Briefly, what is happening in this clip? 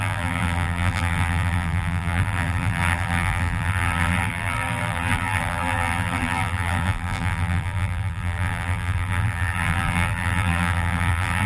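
Lynx Rave RE 600 snowmobile's two-stroke engine running hard, its pitch rising and falling again and again as the throttle is worked over a bumpy trail. Several sharp knocks and brief drop-outs come as the sled hits bumps.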